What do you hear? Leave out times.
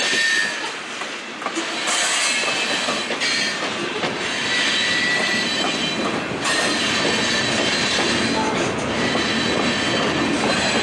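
Loaded hopper cars of a freight train rolling past: steel wheels clacking over rail joints and the crossing, with intermittent high-pitched wheel squeal.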